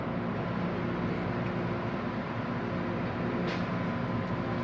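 Steady hum and rumble inside an MTR M-Train carriage, with a few steady whining tones from the train's equipment running under it.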